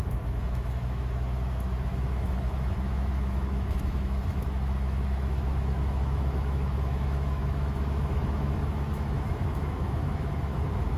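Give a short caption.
Taxi engine and road rumble heard from inside the cabin while cruising, a steady low drone.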